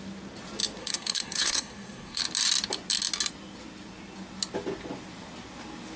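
Bursts of metallic scraping and clinking from small tools being handled on the workbench, in two clusters over a couple of seconds, then a single sharp click.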